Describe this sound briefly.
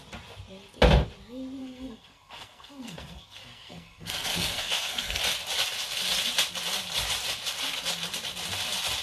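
Kitchen clatter: dishes, pots and a plastic bowl being handled, knocked and set down, with scattered sharp knocks.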